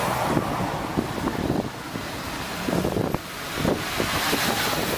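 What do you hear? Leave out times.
Cars driving past one after another, each swelling and fading with tyre and engine noise, with some wind on the microphone.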